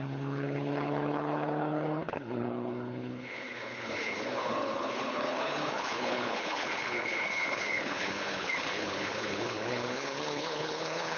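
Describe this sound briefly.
Mitsubishi Lancer Evo IX rally car's turbocharged four-cylinder engine revving hard, the pitch climbing and dropping again and again through gear changes, with a few short high squeals. The sound jumps abruptly a couple of times as separate passes are joined.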